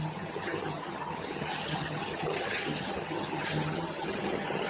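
A masala of boiled black chickpeas sizzling in a pan over a medium gas flame, a steady hiss, with a spatula stirring through it near the end.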